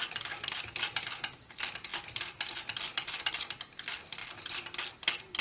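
Hand ratchet clicking in quick regular strokes, about five clicks a second with a short pause near one and a half seconds in, as a nut is run down while the shovelhead's cylinder head is bolted on.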